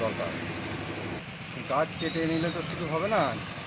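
Steady road traffic noise with a low vehicle engine hum that eases off about one and a half seconds in, under a man speaking in Bengali in short phrases.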